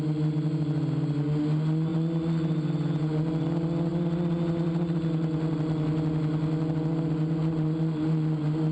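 Quadcopter's electric motors and propellers, heard from the camera on its own frame: a loud, steady buzzing hum that wavers slightly in pitch.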